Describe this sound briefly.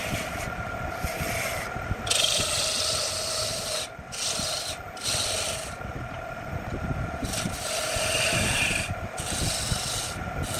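Electric wood lathe running with a steady hum while a hand-held turning tool cuts and scrapes the spinning redwood blank in repeated stop-start passes, with a rasping sound of wood shavings coming off.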